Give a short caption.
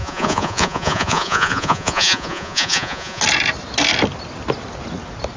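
Irregular light clicks and rattles of a spinning rod and reel being handled as the angler moves over the shoreline rocks.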